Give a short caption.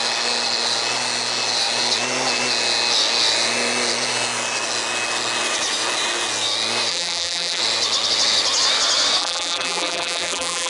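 Cordless angle grinder fitted with a wire brush, running against a rusty exhaust muffler and pipe and scrubbing the rust off. Its high whine wavers continuously as the brush is pressed and eased off the metal.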